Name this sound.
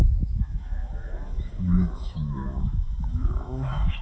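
wind, voice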